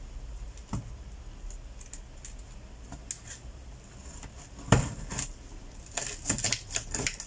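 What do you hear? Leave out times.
Irregular clicking, scraping and crackling of a pry tool worked under the edge of a cracked smartphone screen as the shattered display glass and its adhesive give way, with a few sharper snaps along the way.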